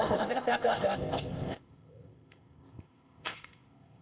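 Voices over the steady rumble of a vehicle cabin, cutting off abruptly under two seconds in. After that it is quiet except for a few sharp clicks and a low thump.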